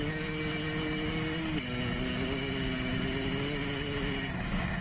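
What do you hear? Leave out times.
KTM 250 EXC enduro motorcycle engine under way.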